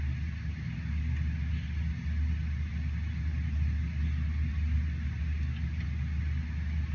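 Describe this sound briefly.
Steady rain falling on a forest canopy, a soft even hiss, over a steady low rumble that is the loudest part of the sound.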